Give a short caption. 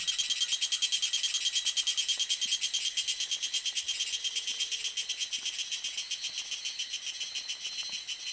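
Tanna viridis cicada singing.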